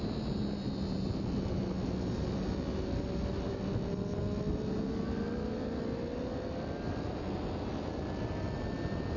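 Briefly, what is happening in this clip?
Triumph Daytona 675 inline-triple sportbike engine at speed on track, its note climbing through the revs and dropping back several times through the gears. A heavy rush of wind on the low-mounted camera runs under the engine sound.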